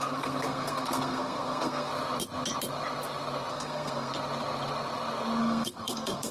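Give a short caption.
Hand hammer striking red-hot steel on an anvil during forging.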